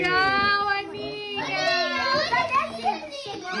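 Several young children shouting and squealing excitedly over one another, high voices with long drawn-out, gliding cries.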